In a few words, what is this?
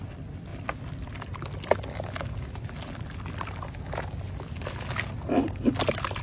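mud in water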